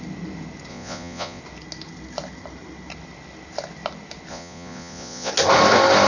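A low background with a few light clicks while cutting oil is squirted from an oil can onto the cutter. About five and a half seconds in, the homemade gear shaper starts suddenly and loudly: its gear-motor-driven ram strokes the cutter up and down into a steel internal-gear blank.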